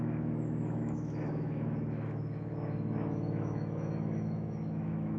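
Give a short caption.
Small single-engine propeller plane's piston engine giving a steady drone as it passes overhead, its pitch shifting slightly. A bird sings short, high, falling phrases now and then.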